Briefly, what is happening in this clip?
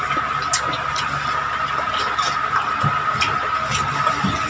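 Eating sounds: scattered small clicks and smacks from chewing fried chicken and pulling it apart by hand. A steady high-pitched hum runs underneath.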